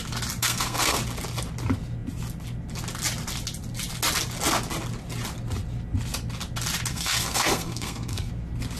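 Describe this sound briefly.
Foil trading-card pack wrappers crinkling and tearing as they are ripped open and handled by hand, in irregular bursts throughout.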